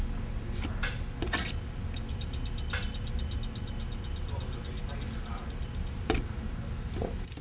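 Radiant-energy pulse motor built from a tape drive motor, its switching coil circuit giving a high-pitched pulsing whine as it is started up. A few sharp clicks come first, the whine starts about one and a half seconds in, cuts off with a click, and comes back louder near the end.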